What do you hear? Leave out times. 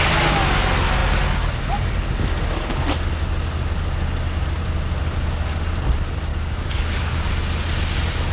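Land Rover 4x4's engine running at low revs while driving a trail, under a steady rush of wind on the camera microphone, with an occasional knock from the vehicle.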